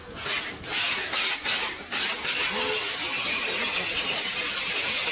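Packing tape ripping off a handheld tape dispenser in quick repeated strokes, about three a second; from about two and a half seconds in it runs off the roll as one continuous hiss while the box is spun.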